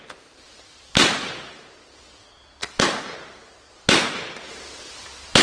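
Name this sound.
firework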